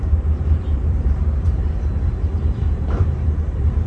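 Steady low rumble in a truck cab, with no speech.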